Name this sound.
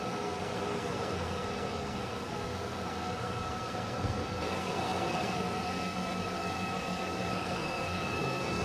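machinery hum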